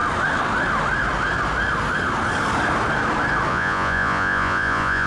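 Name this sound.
fire engine siren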